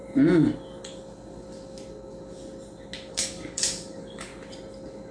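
A short hummed "mmm" just under half a second in, then a few sharp snaps and cracks of crab leg shell being broken apart by hand, the loudest around three to three and a half seconds in.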